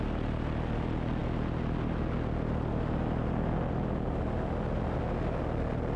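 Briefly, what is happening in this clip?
Paramotor engine and propeller running at a steady pitch in flight.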